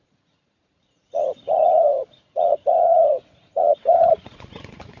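Spotted dove cooing: three phrases, each a short note followed by a longer, slightly falling note, then a faint scratchy rustling near the end.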